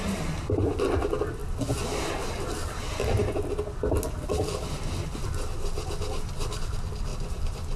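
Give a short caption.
Gloved hand rubbing oil stick paint into carved lines on an encaustic wax painting: soft, faint scrubbing and scratching, with a few small knocks.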